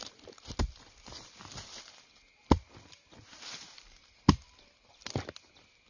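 Bamboo shoots being chopped off with a blade: about five sharp, irregular chops, the loudest a little past the middle, with light rustling of the undergrowth between them.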